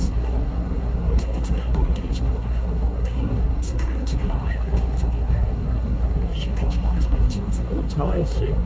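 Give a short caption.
Inside a small truck's cab on the move: a steady low drone of engine and tyres on a wet highway.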